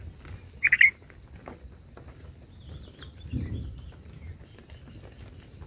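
Bulbul calls at the nest: a short, loud burst of three quick chirps about a second in, then faint scattered chirps. A soft low rustle comes about halfway through.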